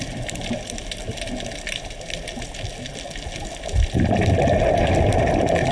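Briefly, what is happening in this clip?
Scuba diver breathing through a regulator underwater: loud bouts of rushing exhaust bubbles alternate with the hiss of inhalation, three breaths in all.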